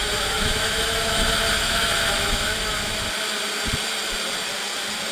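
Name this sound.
drone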